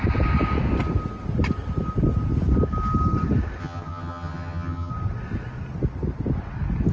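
Outdoor traffic noise: a low rumble of vehicles passing, with a faint steady high-pitched tone that stops about five seconds in.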